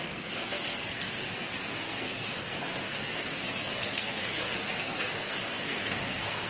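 Steady hissing background noise, with a few faint ticks of a marker writing on a whiteboard.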